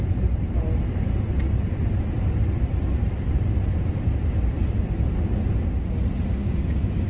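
Airbus A380 cabin noise on short final: a steady low rumble of engines and rushing air heard from a window seat over the wing. About five and a half seconds in, the hiss shifts slightly where the sound cuts to another moment.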